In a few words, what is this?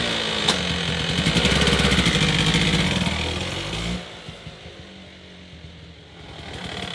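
dirt bike engine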